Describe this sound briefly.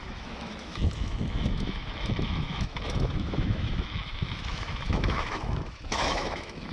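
Mountain bike ridden fast downhill: steady tyre rumble and wind buffeting on the microphone, broken by several loud jolts and rattles of the bike over bumps.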